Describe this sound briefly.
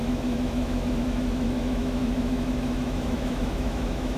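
Alexander Dennis Enviro200 single-deck bus heard from inside the saloon while under way: diesel engine and road rumble under a loud, steady whine from the engine cooling fan.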